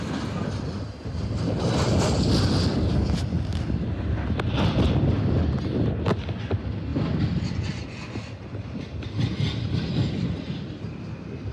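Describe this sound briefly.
Double-stack intermodal freight cars rolling past close by: steel wheels rumbling on the rail.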